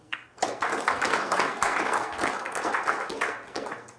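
Audience applauding, starting about half a second in and going on as a dense, steady clapping.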